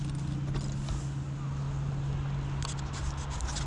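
A vehicle engine idling, a steady low hum, over street noise. A few light clicks come near the end.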